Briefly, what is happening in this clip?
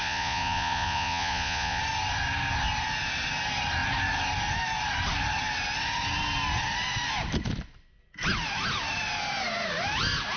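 GEPRC Cinelog35 cinewhoop's brushless motors and ducted propellers whining steadily as the drone cruises.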